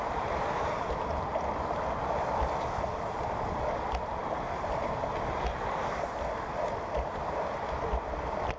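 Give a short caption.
Steady rushing noise of riding a bicycle into the wind: wind buffeting the handlebar-mounted camera's microphone, mixed with cars passing on the roadway alongside.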